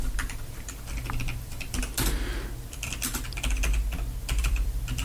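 Typing on a computer keyboard: an irregular run of faint key clicks.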